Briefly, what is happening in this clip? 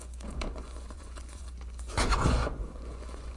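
Hands crushing soft, deeply dyed gym chalk in a tub of loose powder.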